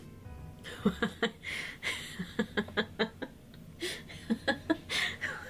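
A woman laughing, a long run of short breathy laughs that starts about half a second in.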